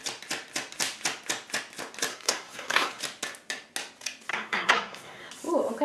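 A deck of tarot cards being shuffled by hand: a rapid run of crisp card clicks and slaps, several a second, that stops about five seconds in.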